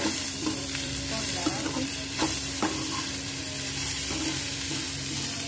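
Chopped onions, tomatoes and green chillies sizzling in hot mustard oil and butter in a frying pan, stirred with a steel spatula that scrapes and taps against the pan about once a second.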